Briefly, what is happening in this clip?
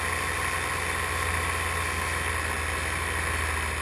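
Paramotor engine and propeller running steadily in flight, with wind rushing past the microphone.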